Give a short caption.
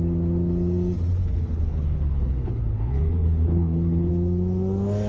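A Mazda RX-7 FD's single-turbo 13B twin-rotor rotary engine heard from inside the cabin, accelerating hard through the gears again and again. Its pitch climbs on each pull and drops at each gear change, with a short burst of hiss at many of the shifts.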